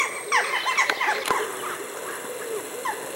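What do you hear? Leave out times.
Small birds chirping: many quick, short chirps that drop in pitch, faint and overlapping.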